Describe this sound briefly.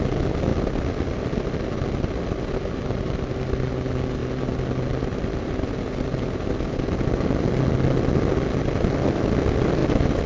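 Radio-controlled model airplane's motor and spinning propeller running steadily in flight, heard close up from a camera on the nose, with a constant rush of air.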